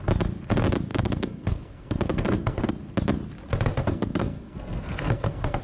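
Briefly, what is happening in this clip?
Fireworks going off in rapid, unbroken succession.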